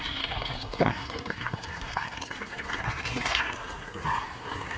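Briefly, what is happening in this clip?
Underwater water noise: a steady rush with bubbling and crackles as a spearfisher swims up toward the surface.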